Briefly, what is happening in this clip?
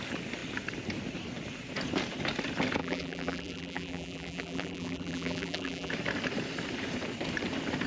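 Mountain bike ridden fast downhill on a dirt trail: a steady rush of tyres rolling over dirt and gravel, broken by frequent knocks and rattles from the bike over rough ground.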